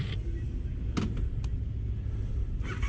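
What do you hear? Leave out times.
Honda ST1300's V4 engine running at low speed, the sound broken by edits.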